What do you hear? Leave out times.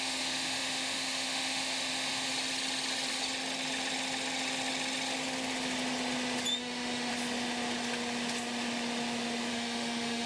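A 2013 Ford Fiesta's engine bay running with the AC switched on.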